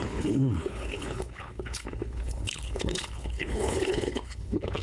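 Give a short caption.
Close-miked slurping and chewing of Shin Ramyun instant noodles, with wet mouth clicks throughout. There are three long slurps, the last as the broth is sipped from the cup.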